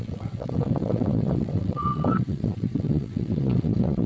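Low rumbling and rustling noise from a handheld camera being carried along on foot, with irregular soft knocks. A short two-step high tone, rising slightly, comes about two seconds in.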